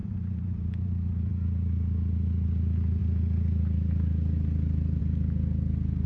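1965 Chevy C10 pickup's engine running as the truck rolls up close, a steady low rumble that grows louder over the first couple of seconds and then holds even.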